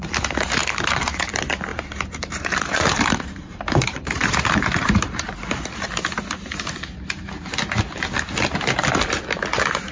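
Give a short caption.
Paper gift wrapping crinkling and rustling as it is unfolded and pulled open by hand.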